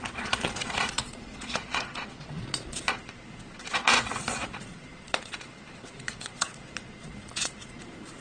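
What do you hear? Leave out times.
Small toy wrapper from a Kinder Surprise egg crinkling and tearing as fingers open it, in several short bouts with light clicks between.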